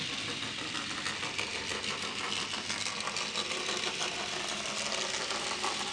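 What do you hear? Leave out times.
Model Ivatt Class 2MT 2-6-0 locomotive and its coaches running along model railway track: a steady mechanical whir with fine rapid ticking from motor and wheels.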